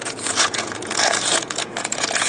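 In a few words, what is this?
foil wrapper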